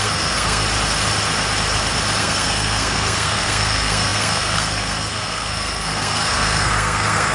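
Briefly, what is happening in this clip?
Fishing boat's engine running steadily underway, a low drone, with water rushing along the hull and wind hiss over it.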